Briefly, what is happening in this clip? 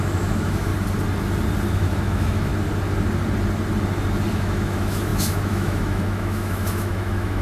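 A steady low mechanical hum.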